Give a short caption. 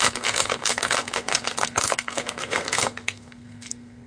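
Small clear plastic resealable bag crinkling as it is handled and pulled open. Scattered clicks come first.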